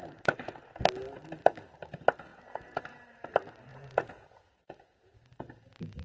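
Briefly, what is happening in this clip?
Volleyball being struck by players' hands and arms during a rally.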